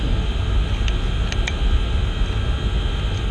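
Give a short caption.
Steady rumble and hiss of running HVAC machinery, with scattered small clicks as a valve actuator's circuit board is handled.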